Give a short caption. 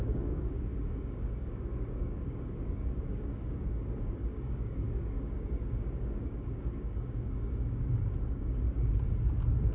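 Car driving at a steady cruising speed.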